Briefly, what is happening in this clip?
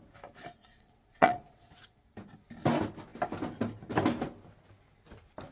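Split firewood knocking and clattering against the metal firebox of a wood stove as it is loaded by hand, with a few metal clanks.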